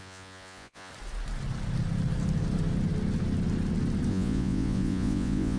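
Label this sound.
thunderstorm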